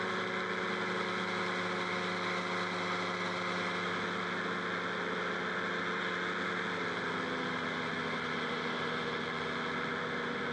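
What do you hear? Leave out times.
Rotax 582 two-stroke twin engine of a Buckeye powered parachute, with its propeller, running steadily at high power.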